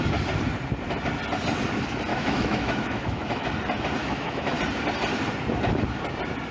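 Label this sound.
train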